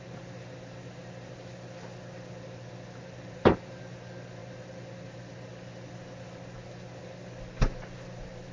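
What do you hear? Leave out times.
A steady low hum with a few scattered sharp knocks and clicks: a small cluster of knocks early on, and two louder single knocks later.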